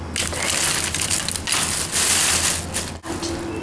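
Black plastic bag rustling and crinkling loudly as it is handled, loudest about two seconds in, then cutting off abruptly about three seconds in.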